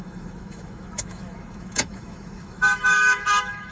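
A car horn honks three short times near the end, over the steady low rumble of city traffic heard from inside a car. A single sharp click comes about halfway through.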